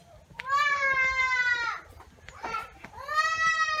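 An animal calling twice: two long drawn-out calls, each over a second, held at a steady pitch with a slight rise and fall, separated by a short pause.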